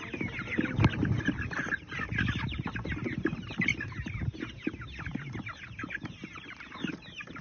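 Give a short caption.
A flock of six-week-old chickens calling constantly, many short, high, falling peeps overlapping.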